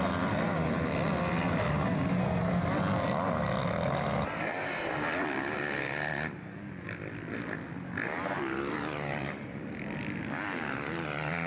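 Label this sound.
motorcycle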